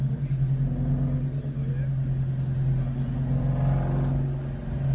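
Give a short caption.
Coyote V8 of a 2016 six-speed Ford Mustang, heard from inside the cabin while driving. It drones steadily at moderate revs and rises and falls in pitch a few times as it pulls and shifts.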